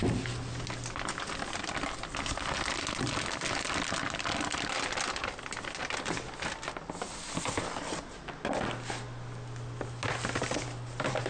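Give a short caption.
Thick plastic food bags crinkling and rustling as they are handled and emptied into plastic tubs, with scissors snipping through the plastic.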